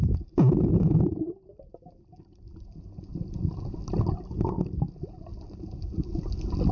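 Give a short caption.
Muffled underwater sound of water churning and gurgling bubbles, picked up by a submerged camera. It comes in uneven surges, with a few sharp clicks.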